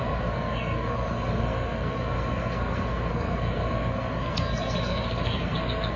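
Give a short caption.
Steady outdoor background hum.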